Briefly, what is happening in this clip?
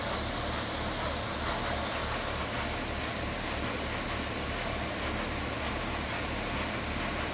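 Tractor-driven Deepak mustard thresher running steadily: the tractor's diesel engine holds a constant fast beat under load while the thresher's drum and blower add a continuous rushing whir with a steady high whine on top.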